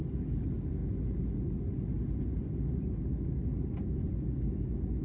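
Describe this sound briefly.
Steady low rumble of engine and airflow noise inside an Airbus A320neo cabin, heard from a window seat, unchanging throughout.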